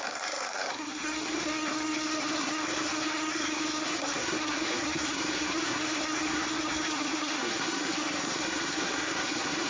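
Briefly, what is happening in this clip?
Milling machine cutting metal with a roughing end mill, taking light cuts: a loud, steady machining noise over the spindle's running.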